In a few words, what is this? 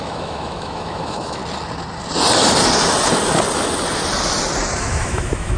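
firework fuse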